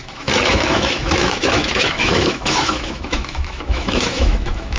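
Paper takeout bag rustling and crinkling, with a rapid run of small clicks and knocks as a black plastic takeout container is handled and lifted out.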